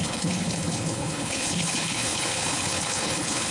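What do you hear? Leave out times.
Kitchen sink tap running steadily while a knife is washed under the water.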